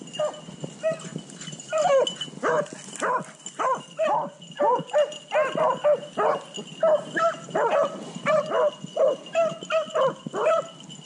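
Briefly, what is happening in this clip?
Beagles baying on a rabbit's trail.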